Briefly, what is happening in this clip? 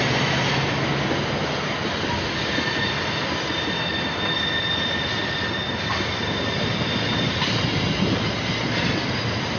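Freight train of covered hopper cars rolling around a curve, its wheels squealing in steady high tones over the rumble of the cars.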